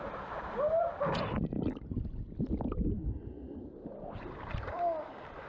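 A person jumping from a rock ledge into a small waterfall's plunge pool: loud, irregular splashing and churning water from about a second in, lasting around two seconds, over the steady rush of the waterfall. The water slaps close against the microphone at the surface.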